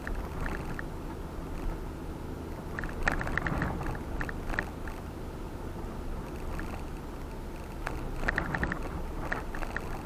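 Ford Bronco driving off-road, heard from inside the cabin: a steady low rumble from the engine and road, with clusters of rattles and clicks about two and a half to four and a half seconds in and again near the end.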